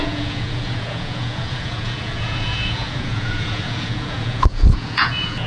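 Sliced onions scraped off a plate into a dry pressure cooker, over a steady low rumble. Two heavy knocks come about four and a half seconds in.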